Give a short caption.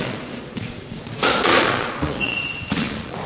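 A squash rally: the ball is struck by rackets and smacks off the court walls, several sharp echoing hits.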